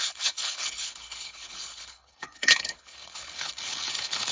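Aluminium foil crinkling and tearing as a cleaver slices through the wrapping and hands peel it open. A short, loud metallic scrape with a brief ring comes about two and a half seconds in.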